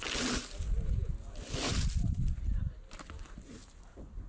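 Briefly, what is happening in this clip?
Plastic leaf rake dragged across lawn grass and fallen twigs, stroke after stroke, the twigs crackling.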